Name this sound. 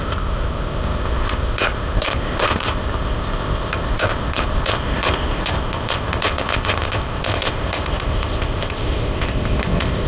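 clicking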